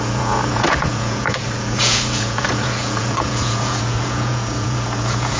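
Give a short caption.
Plastic A-pillar trim panel of a Honda Civic being pressed and worked back into place by hand.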